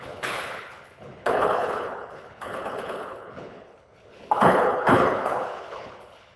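Table tennis ball being hit and bouncing on the table: about six sharp clicks at an uneven, unhurried pace, each echoing in a large hall.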